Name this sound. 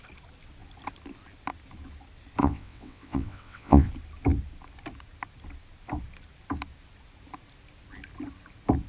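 water lapping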